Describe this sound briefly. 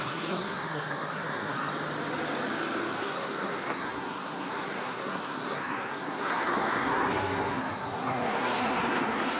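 Refuse lorry running amid street traffic noise during bin collection.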